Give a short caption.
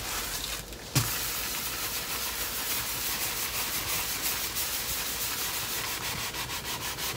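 Scrub sponge rubbing steadily back and forth over a glass-ceramic electric stovetop coated in cleaning paste, working off grime softened by the soak.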